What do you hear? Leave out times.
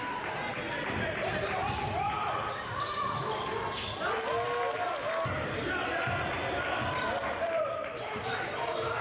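Live basketball game sound: a ball dribbling on a hardwood court amid continuous court noise, with players and spectators calling out.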